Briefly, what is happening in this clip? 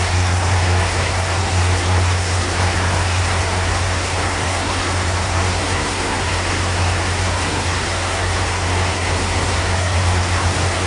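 Pool fountains and a falling water feature splashing: a steady, even rush of water, with a steady low hum underneath.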